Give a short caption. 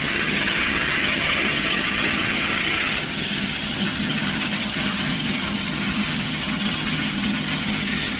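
Battery-powered Plarail TS-03 Henry toy train running laps of a plastic track: a steady small-motor whir with wheels rattling on the track.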